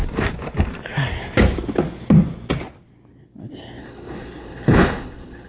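A glass storm door being opened and passed through, with footsteps: a run of sharp knocks and clicks, a brief hush about two and a half seconds in, then one loud thump near the end.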